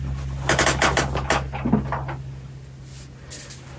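Plastic clicks and rattles from a G.I. Joe toy boat with loose action figures inside as it is handled and moved. A quick run of clicks comes about a second in and a few more around two seconds, over a steady low hum.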